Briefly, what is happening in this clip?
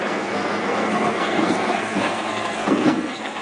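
Heavy diesel dump truck engines running steadily as the tipper beds are raised to unload soil.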